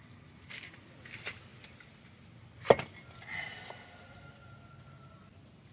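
Light clicks, then one sharp knock about two and a half seconds in as the steel brake rotor and hub is handled and turned over on its wooden block, followed by a faint ringing tone for a couple of seconds.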